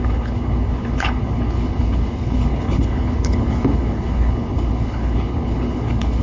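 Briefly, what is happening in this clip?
Small clicks and taps from needle-nose pliers and a craft knife worked at a leather holster's stitching thread.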